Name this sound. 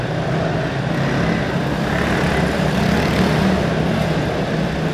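race car engines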